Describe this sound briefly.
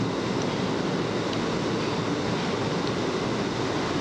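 Steady running noise of an R62A subway car travelling through the tunnel on the 7 line, heard from inside the car.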